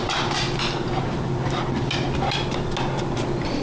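A dog moving about: faint, scattered light clicks and ticks over a faint steady hum.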